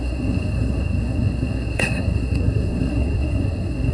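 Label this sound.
ambience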